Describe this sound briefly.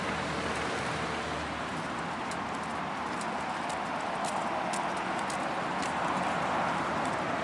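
City road traffic: a steady wash of tyre and engine noise.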